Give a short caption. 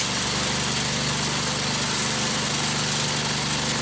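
Trailer-mounted wood chipper's gas engine running steadily while pine branches are fed through it, with short bursts of shredding noise as branches are chipped.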